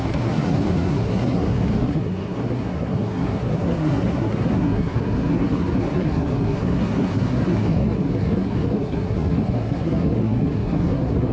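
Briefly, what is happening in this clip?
Ocean surf breaking on the beach, a steady rushing noise, with wind buffeting the microphone.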